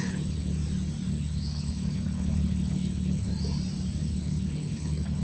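Steady low rumble with a thin, steady high-pitched tone above it, and no distinct sound standing out.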